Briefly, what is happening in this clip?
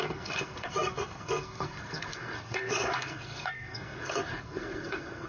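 Irregular clicks, knocks and rubbing of a garden hose and its fittings being handled at a wall-mounted Eley hose reel.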